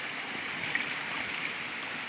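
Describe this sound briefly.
Steady, even rush of running water from a mountain stream.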